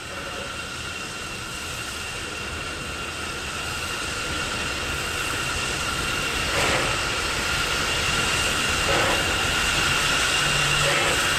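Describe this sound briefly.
LSWR T9 class 4-4-0 steam locomotive No. 30120 starting away with its train: a steady hiss of steam.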